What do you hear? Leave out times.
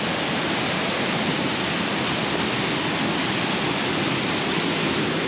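Steady rush of Flume Brook's water cascading over rocks in the narrow gorge.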